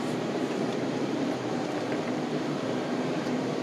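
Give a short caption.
A fork-equipped loader's engine running steadily, heard from the operator's seat, with a faint whine that wavers up and down in pitch.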